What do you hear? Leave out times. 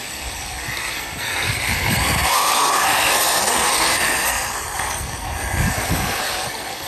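Arrma Typhon 6S brushless electric RC buggies running on a dirt track, a rushing noise of motors and tyres that rises and falls as they go round. Wind gusts on the microphone.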